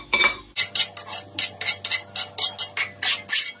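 A spatula scraping and clicking against a non-stick frying pan and a glass bowl as fried onions are scraped out of the pan: a quick run of short clicks and scrapes.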